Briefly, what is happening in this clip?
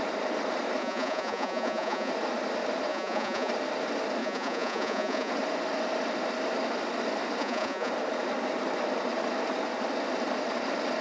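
Suzuki V-Strom 650's V-twin engine running at a steady cruise, mixed with tyre noise on a dirt road and wind rushing past the rider. It is a constant roar with a steady hum and no change in speed or revs.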